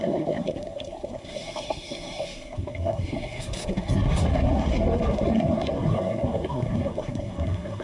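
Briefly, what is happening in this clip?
Underwater sound of a scuba diver breathing through a regulator.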